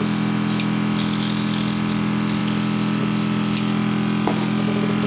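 Luminess Air airbrush compressor running with a steady hum, under a hiss of air from the airbrush gun spraying makeup. The hiss gets louder briefly about half a second in and again near the end.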